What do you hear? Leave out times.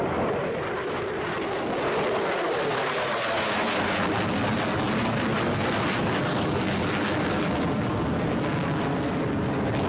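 Low-flying military aircraft passing overhead.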